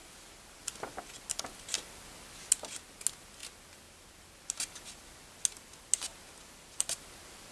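Sheets of a patterned scrapbook paper pad being flipped over one after another, each page turn giving a short, crisp paper snap, about a dozen at uneven intervals.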